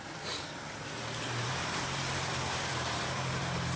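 A motor vehicle's engine hum with road noise, growing steadily louder over a few seconds and dropping away sharply just after.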